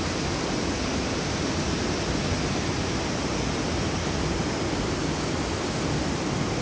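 Steady rushing noise of a tall waterfall falling from a great height.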